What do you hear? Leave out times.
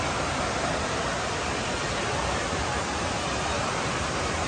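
Steady rush of falling and splashing water from water-park features, an even noise that holds at the same level throughout.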